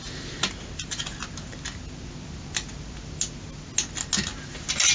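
Scattered small clicks and taps from a printed circuit board being handled, with a louder click near the end.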